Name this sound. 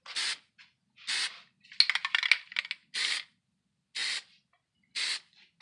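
spray can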